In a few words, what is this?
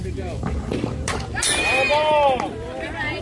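softball catch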